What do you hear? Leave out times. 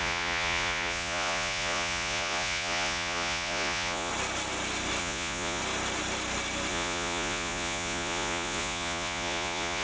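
Small petrol engine running steadily, driving a forage chopper as grass and stalks are fed in and cut into chaff.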